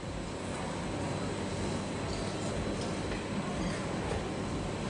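Loud, steady rumbling background noise with no clear breaks or strikes.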